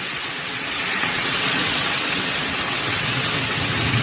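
Chopped onion, capsicum and tomato sizzling in butter in a pan as they sauté, a steady hiss that gets a little louder about a second in.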